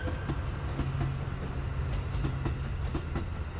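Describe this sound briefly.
A JNR DD51 diesel-hydraulic locomotive passing close at speed.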